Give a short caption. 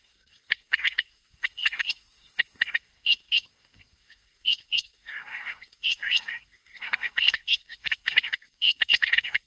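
Quail calling loudly: many short, sharp chirping calls in quick runs, several overlapping, with the female's 'kirak' call mixed in with the males' calls.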